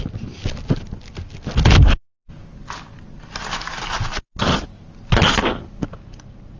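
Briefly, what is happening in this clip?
Paper crinkling and rustling in a series of loud crackly bursts, broken off abruptly several times.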